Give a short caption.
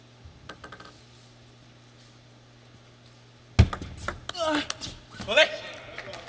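Table tennis ball clicking lightly a few times over a steady arena hum.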